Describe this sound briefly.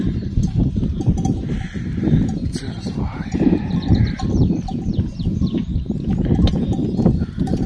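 Cows grazing right by the microphone: grass being torn and chewed in a steady run of crunching and ripping.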